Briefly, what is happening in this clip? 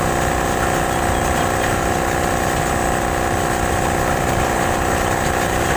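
Small battery-powered aerator pump on a live-bait bucket, humming steadily as it bubbles air into the water. A few faint ticks sound over it.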